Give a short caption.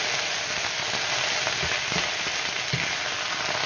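Chicken breasts searing in olive oil in a nonstick frying pan, a steady sizzle.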